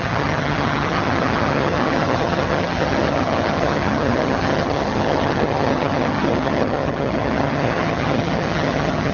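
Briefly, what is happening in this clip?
Tatra T4D tram passing close on its rails, with a rumble and a whine that rises in pitch as it gathers speed.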